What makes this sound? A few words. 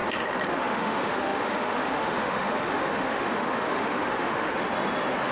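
fizzing reaction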